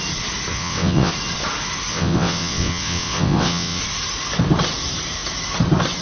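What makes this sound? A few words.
stamping press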